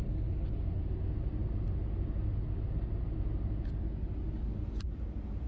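Semi-truck's diesel engine running, heard from inside the cab as a steady low rumble, with a sharp click about five seconds in.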